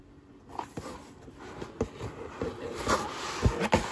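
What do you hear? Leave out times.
Hands handling and turning a cardboard toy box, with scratching, rustling and light tapping on its surface in three stretches, with short lulls between.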